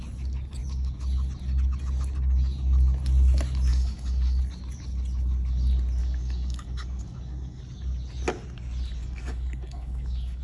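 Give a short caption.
A small long-haired puppy pawing, scratching and licking up close to the phone: scattered clicks and scratchy noises.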